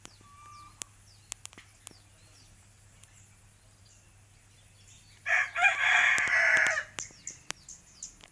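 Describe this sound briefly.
Roosters crowing.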